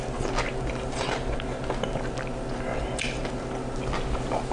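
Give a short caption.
Close-miked chewing of instant noodles: a continuous run of small mouth clicks and smacks over a steady low hum.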